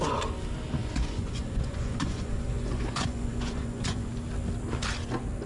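A hoe chopping into packed earth, about once a second, each stroke a sharp thud with clods of soil breaking loose.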